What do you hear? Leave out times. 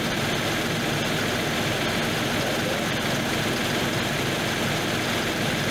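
New Holland compact tractor's diesel engine idling steadily.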